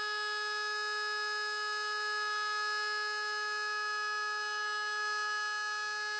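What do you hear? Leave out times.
Federal Signal Model 2 dual-tone siren holding its steady Alert tone at full speed: a loud, unwavering chord. It is pitched lower than is normal for this model.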